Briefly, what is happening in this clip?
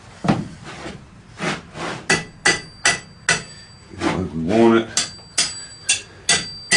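Repeated metal-on-metal clanks and knocks as a heavy steel striking-anvil plate is set onto a steel stand top with blacksmith tongs and shifted into place. Many of the clanks ring on with a high metallic tone.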